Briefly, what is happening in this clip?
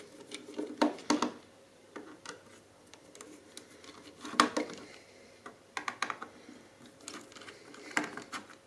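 Small metallic clicks and clinks of a precision screwdriver working the screws of a smartphone's internal frame, with the phone and its metal parts being handled on a hard table. The clicks come irregularly.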